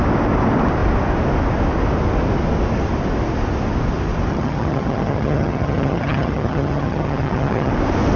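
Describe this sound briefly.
Heavy sea surf breaking and washing up a cobble beach, with wind buffeting the microphone.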